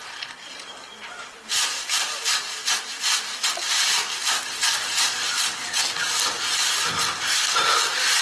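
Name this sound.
screaming voices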